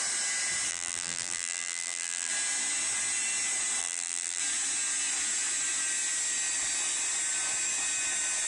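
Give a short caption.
Shop vacuum running steadily: a high motor whine over a rush of air.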